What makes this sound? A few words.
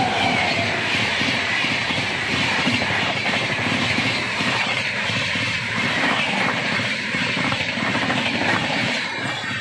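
train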